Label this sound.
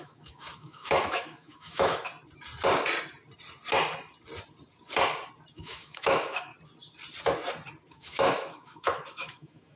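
chopping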